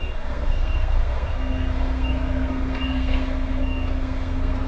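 Truck's reversing alarm beeping at an even rate, a bit faster than once a second, over the low running of the truck engine as it backs up. A steady hum joins in about one and a half seconds in.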